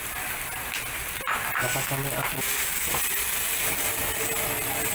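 Sliced tomatoes hitting hot olive oil in a frying pan of onion, garlic and sliced longganisa, sizzling steadily as they are stirred. A few sharp knocks of the utensil against the pan come in the first two seconds.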